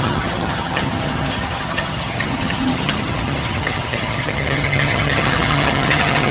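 Handling noise from a bare dot matrix printer mechanism, a metal frame with rails and a stepper motor, as it is lifted and moved: scattered light clicks and knocks over a steady background rumble.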